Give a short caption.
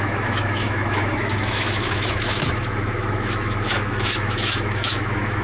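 Three-week-old kittens scrabbling with their claws on a cardboard box and blanket as they crawl.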